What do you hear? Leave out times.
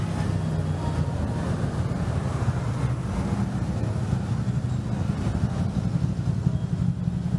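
City street traffic: a steady rumble of passing road vehicles.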